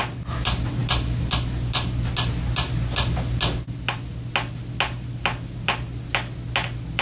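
Steady, repetitive tapping on a tabletop, a little over two sharp taps a second, kept up without a break.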